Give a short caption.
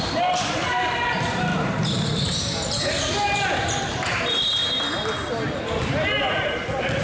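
Indoor basketball game in an echoing gym: a ball bouncing on the hardwood, players' shoes and voices, and crowd chatter.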